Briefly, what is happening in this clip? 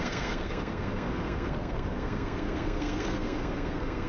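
Jaguar F-Type R's 5.0-litre supercharged V8 under way in a tunnel, heard from inside the cabin: a loud, steady engine and exhaust note with road rumble, its pitch rising and falling with the throttle.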